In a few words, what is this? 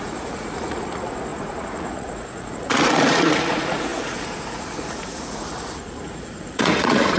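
tear gas launcher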